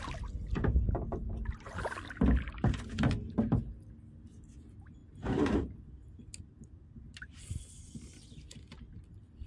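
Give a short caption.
A small hooked fish splashing and thrashing at the surface beside a kayak as it is fought and lifted from the water, in several separate bursts of splashing and dripping water.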